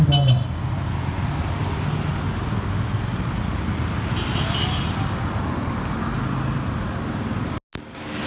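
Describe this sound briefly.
Night street traffic with steady road noise and vehicle engines passing, one sliding down in pitch, over voices in a crowd.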